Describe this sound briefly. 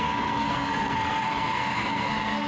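Electric lift motor raising the carbon-fibre deck hatch of an MTI boat: a steady whine that sinks slightly in pitch.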